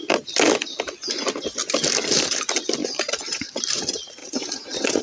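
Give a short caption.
Rustling of a mesh crayfish trap being handled.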